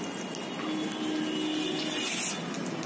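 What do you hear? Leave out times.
Pug puppies moving about on a cloth over a concrete floor: faint rustling with a few short, scratchy scuffs.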